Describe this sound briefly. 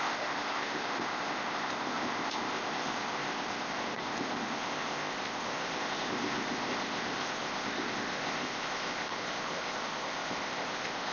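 Steady rustle of wind through the trees, with scattered sharp pops and snaps from a small wood campfire.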